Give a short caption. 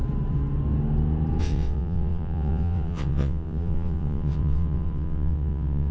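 A 2005 Ferrari 612 Scaglietti's V12 engine, heard from inside the cabin. It runs steadily at low speed.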